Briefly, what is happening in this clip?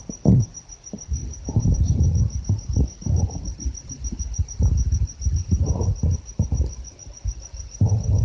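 Cricket singing a steady, high, continuous trill, over irregular low thumps and rumbles.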